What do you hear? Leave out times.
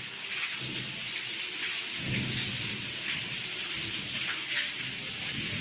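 Heavy rain pouring down steadily, with uneven low rumbles underneath.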